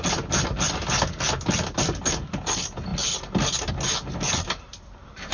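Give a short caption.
Ratchet wrench clicking rapidly while a 13 mm bolt holding down the shift lever is backed out.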